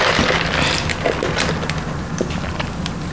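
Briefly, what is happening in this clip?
Light handling noises.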